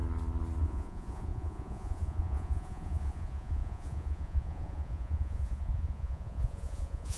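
Nearby road traffic: a heavy vehicle's engine drone over a deep rumble, the drone slowly dropping in pitch and fading out. Rustling of leaves and undergrowth near the end.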